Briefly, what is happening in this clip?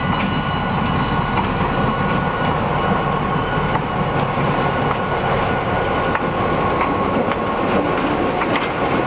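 EMD GP7 diesel locomotive with a 16-cylinder two-stroke engine, running as it approaches and passes at close range.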